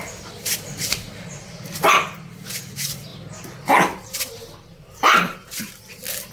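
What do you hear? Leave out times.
Pomeranian barking.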